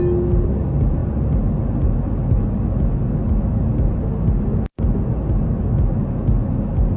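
Steady low drone of an airliner cabin in flight, with the lower note of a two-tone cabin chime sounding briefly at the start. The drone cuts out for a split second about five seconds in.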